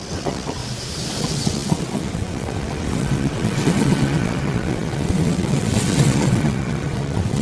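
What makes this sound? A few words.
train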